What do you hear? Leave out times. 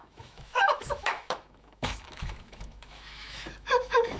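Two men laughing hysterically in bursts.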